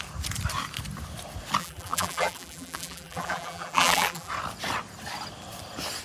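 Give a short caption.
Two pit bulls play-fighting.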